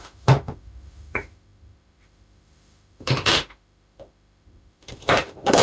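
Scattered clicks, knocks and rustles from small makeup items such as a lip liner pencil and product cases being handled and set down. They come in three clusters, and the loudest is near the end.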